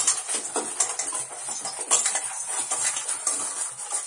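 Brinjal slices being mixed by hand in a steel plate to coat them with salt and turmeric: a continuous run of clinks and scrapes of the food and fingers against the metal.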